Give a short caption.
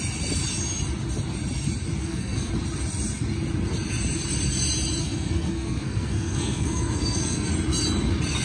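Empty oil tank cars of a freight train rolling past: a steady low rumble of wheels on rail, with high-pitched wheel squeal coming and going.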